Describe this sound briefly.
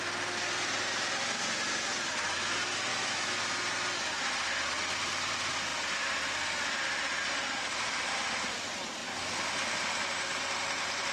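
Heavy trial truck's diesel engine running steadily.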